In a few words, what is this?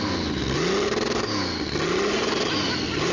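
race car engine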